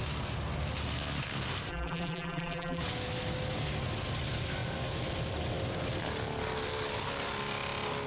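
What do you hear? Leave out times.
Diesel engine of a Kubota SVL95 compact track loader running hard, driving a Promac HSM60 drum mulcher as it grinds through brush and deadfall.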